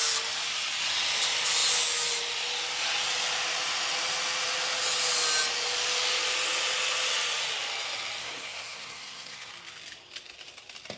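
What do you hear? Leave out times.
Electric grinder abrading the metal of a suspension part, prep work cleaning it to bare metal so the TIG welder has a good solid ground. A steady motor whine runs under a harsh grinding hiss that surges louder several times as the tool bears down.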